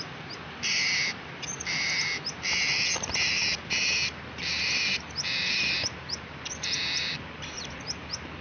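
Blue-crowned hanging parrots calling: harsh, high, hissy notes about half a second long, repeated roughly once a second, with short thin chirps in between.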